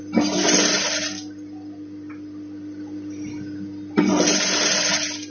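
Juki industrial sewing machine stitching through fabric in two short runs of about a second each, about four seconds apart, over a steady low hum.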